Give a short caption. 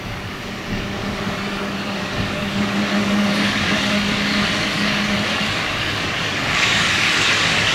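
Intercity passenger train of coaches rolling past, with steady wheel-on-rail noise.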